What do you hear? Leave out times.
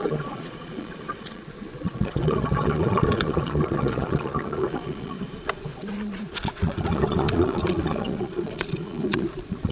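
Scuba diver's regulator breathing underwater.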